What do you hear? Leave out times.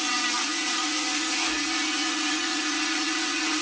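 Oscillating cast saw running steadily with a high whine over a hiss as it cuts through a fiberglass leg cast.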